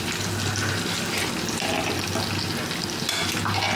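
Metal spoon stirring and turning freshly cooked chicken biryani in a pressure cooker: a soft scraping of rice, with small clinks against the pot and one sharp clink a little past three seconds in.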